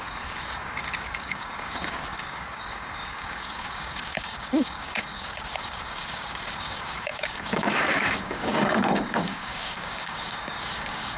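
A knife cutting through a thin plastic jack-o'-lantern shell and the plastic being pried off a hardened concrete pumpkin cast: a few sharp clicks and snaps, then two longer rasping scrapes in the second half.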